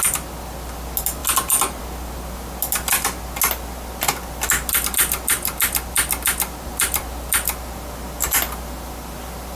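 Computer keyboard keys pressed in irregular clusters of clicks with short pauses between them, over a faint steady low hum.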